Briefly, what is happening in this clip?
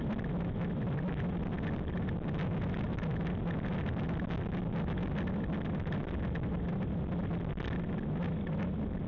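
Class 5 land yacht running at speed over a hard, rough lake bed: a loud, steady rush of wind on the microphone mixed with the rumble of the wheels, with many small clicks and rattles from the frame and the ground.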